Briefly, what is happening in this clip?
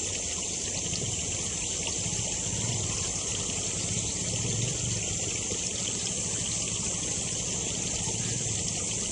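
Steady trickle of water flowing along a small ditch, an even hiss with no break.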